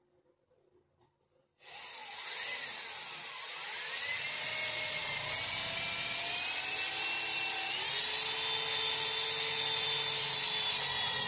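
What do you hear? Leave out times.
Electric drill boring into a wooden cabinet frame, likely for a keyed cabinet lock.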